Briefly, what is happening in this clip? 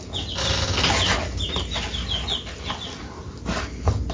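Spatula stirring pancake batter in a plastic bowl: faint scraping and squishing with occasional knocks against the bowl. Short, high chirp-like squeaks come and go in small clusters.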